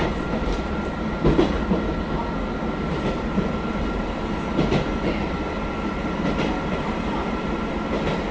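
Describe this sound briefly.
Running sound of a JR Hokkaido KiHa 201 series diesel railcar under way: a steady low diesel drone with a constant high whine, and scattered clicks and knocks of the wheels over rail joints.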